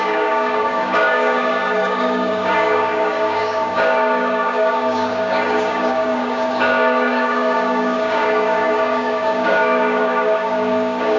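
Church bells of Giotto's Campanile at Florence Cathedral pealing together: several large bells ring over one another in a continuous clangour, with fresh strikes about every second and a half.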